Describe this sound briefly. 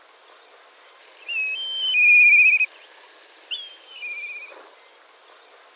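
Three raptor call recordings in turn. First, the tail of a Whistling Kite's whistled call over a steady high insect drone.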